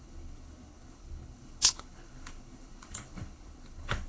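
A handful of scattered sharp clicks from a computer mouse and keyboard, about five in the second half, over a faint low hum.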